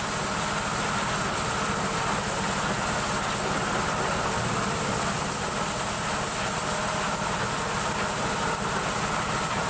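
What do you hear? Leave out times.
Engine-driven corn sheller running steadily as cobs are fed in and shelled, a loud continuous machine noise.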